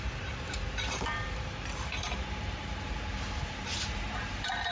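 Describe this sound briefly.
Steel parts clinking and knocking as pins and a threaded rod are handled and fitted into a steel bracket. Scattered single clinks come first.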